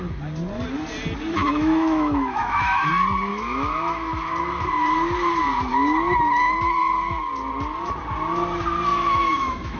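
A car doing donuts: its tyres squeal continuously while the engine revs rise and fall every second or so with the throttle. The engine and squeal cut off suddenly near the end.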